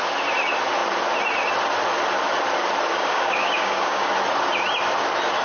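Homemade 12 V DC box fan, driven by a car radiator fan motor, running at about 30 watts with a steady rush of air. A bird chirps about five times in the background.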